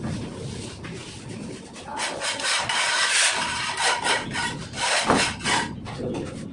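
Plastering tools scraping and rubbing over wet cement-sand plaster on a brick wall, in a run of rasping strokes. The strokes are loudest from about halfway through, with another burst near the end.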